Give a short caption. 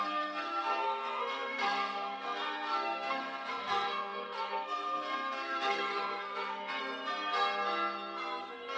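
Change ringing on a ring of eight church bells: the bells strike one after another in a steady, unbroken stream, each note ringing on under the next.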